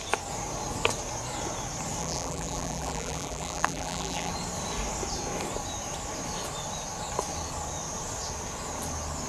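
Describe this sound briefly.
Outdoor ambience.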